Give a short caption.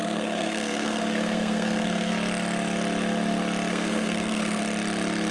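Garden tractor engine running hard at a steady high speed as it drags a weight-transfer pulling sled, a loud, even drone that holds nearly one pitch.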